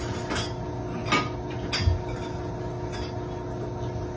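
A few short, light clinks and knocks of small metal pet food bowls being set down and handled, over a steady faint hum.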